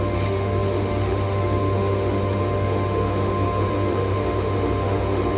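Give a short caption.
Steady low hum of cement-loading machinery on a ship's deck.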